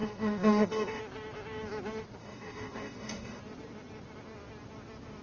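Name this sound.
fly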